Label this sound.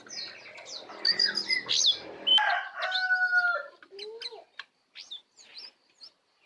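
birds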